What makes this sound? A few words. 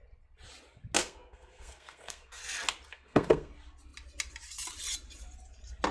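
electric screwdriver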